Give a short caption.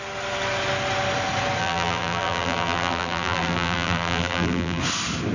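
Fire engine's emergency siren approaching: a falling wail.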